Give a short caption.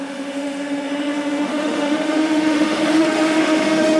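A steady engine or motor drone, holding one pitch that creeps slightly upward.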